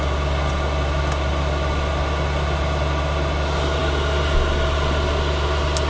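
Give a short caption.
Diesel air heater running in a tractor cab: a steady blower hum and hiss with a few faint clicks.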